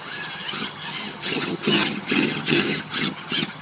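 Traxxas Summit electric RC truck's motor and gear drive whining in a string of short throttle bursts, about two a second, as it crawls up a bank over sticks.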